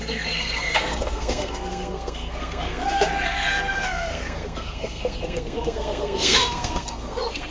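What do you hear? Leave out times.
A flock of hens, mostly Rhode Island Reds, clucking and calling over one another in short calls that bend up and down in pitch, with a few louder calls standing out.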